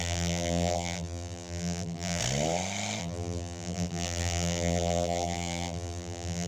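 The Mitsubishi Colt T120 pickup's petrol engine is revved up and down about four times. It exhausts through a second-hand Suzuki Satria FU motorcycle muffler that has been drilled out for a deeper, racing exhaust note.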